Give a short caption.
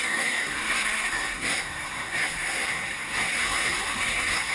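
Honda CR250 two-stroke motocross bike engine revving up and down as the rider accelerates and shifts, heard from the rider's helmet camera.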